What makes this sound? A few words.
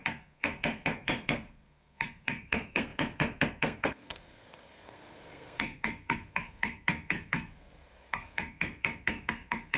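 mallet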